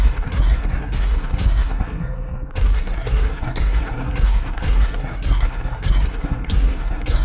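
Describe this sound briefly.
Slowed-down sound of a see-through model Wankel rotary engine running.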